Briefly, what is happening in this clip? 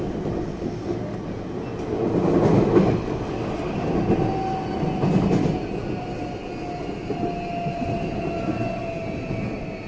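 JR West 323 series electric train running, its wheels rumbling on the rails with occasional rail-joint clatter.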